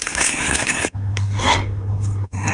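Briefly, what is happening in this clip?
Open flames crackling and hissing under a piece of cow tongue being seared over the fire.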